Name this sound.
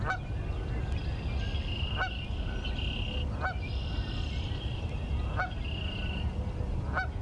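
goose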